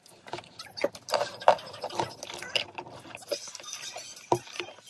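Eating sounds: a wooden utensil clicking and scraping against a clear plastic salad bowl, mixed with crunchy chewing of a salad topped with seeds. The clicks come irregularly, several a second.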